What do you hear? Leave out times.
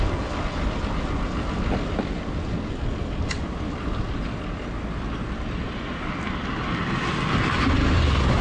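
Wind rushing over the microphone of a moving motorcycle, with the bike's engine running underneath.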